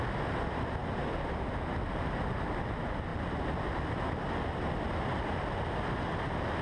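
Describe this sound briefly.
Steady wind rush over a car's roof-mounted microphone at track speed, mixed with the car's engine and tyre noise.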